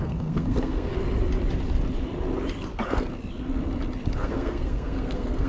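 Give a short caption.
2019 Giant Trance 3 mountain bike rolling fast down a dirt trail: continuous tyre noise on dirt with a low rumble and a steady hum, sharp knocks and rattles from the bike over bumps, and a few short breaks in the noise.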